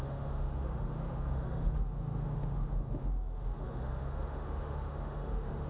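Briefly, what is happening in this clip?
A Jeep Wrangler's engine and drivetrain running steadily with a low rumble as it drives an off-road trail, picked up through the hood by a hood-mounted camera, with a faint steady high whine.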